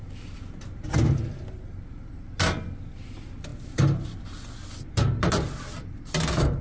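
Metal mailbox door being handled and pulled open, making about half a dozen sharp clunks and knocks, the loudest about a second in, over a low steady rumble.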